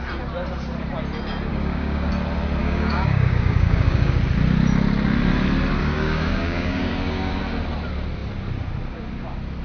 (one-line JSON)
{"title": "Zhongshan Rd., 礁溪鄉六結村 - walking on the Road", "date": "2014-07-26 18:56:00", "description": "Traffic Sound, walking on the Road, Various shops sound, Tourist, The sound of a train traveling through the neighborhood\nSony PCM D50+ Soundman OKM II", "latitude": "24.83", "longitude": "121.77", "altitude": "13", "timezone": "Asia/Taipei"}